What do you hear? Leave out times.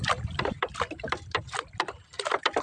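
Fishing net being paid out by hand over the side of a small wooden outrigger boat.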